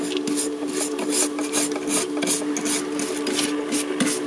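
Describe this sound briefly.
Wire brush scrubbing softened, stripped paint off a die-cast metal model car body.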